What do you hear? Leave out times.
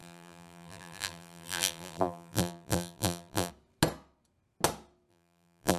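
Ball-peen hammer striking heavy steel wire on a wooden workbench.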